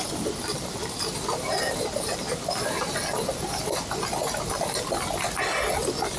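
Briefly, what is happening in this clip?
Ice-climbing gear clinking and tapping in irregular, sharp metallic clicks.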